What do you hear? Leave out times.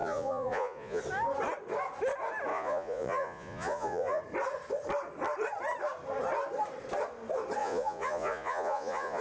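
Many kennelled dogs barking, yipping and whining together without letup.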